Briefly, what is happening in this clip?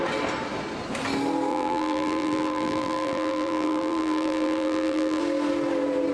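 Steam locomotive's chime whistle blowing the grade-crossing signal: two long blasts, a short one and a final long one, each sliding a little in pitch as it starts and stops. Before the first blast, the coaches rumble and clatter along the rails.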